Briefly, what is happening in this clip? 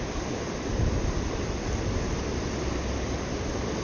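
Ocean surf washing over shoreline rocks, a steady rush of breaking water.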